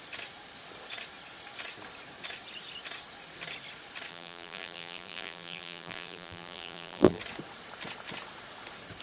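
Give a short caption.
Steady high-pitched insect chorus with a fast, even pulse, over faint scattered ticks.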